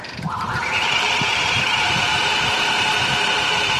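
Longarm quilting machine stitching: a steady high whir of the needle running. It dips briefly near the start, then picks back up and runs evenly.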